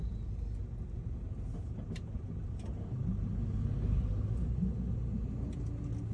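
Car engine and road noise heard from inside the cabin: a steady low rumble, with a couple of light clicks about one and a half and two and a half seconds in.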